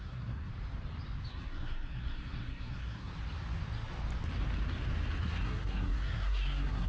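Outdoor ambience: a steady hiss with a low wind rumble on the microphone that grows near the end, and a few faint bird chirps.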